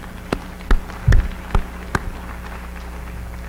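Hand claps answering a call for a round of applause, heard as a few separate sharp claps about two or three a second with a couple of low thumps on the microphone, stopping about one and a half seconds in. A steady electrical hum runs underneath.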